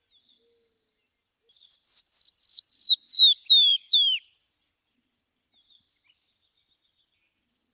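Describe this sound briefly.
A songbird singing.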